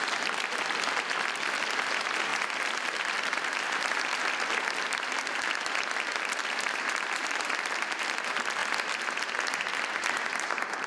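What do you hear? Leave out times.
Concert-hall audience applauding, a dense patter of many hands clapping.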